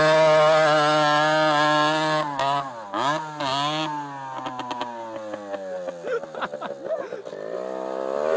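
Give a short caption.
Yamaha DT 80 two-stroke single-cylinder dirt bike engine revving hard under load, growing from faint to loud as the bike approaches and climbs a slope close by, pitch rising and falling as the throttle is worked.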